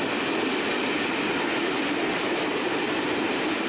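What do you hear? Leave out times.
EWS Class 66 diesel locomotive passing with its train: engine running and wheels clattering over the track.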